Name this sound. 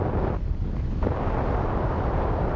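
wind noise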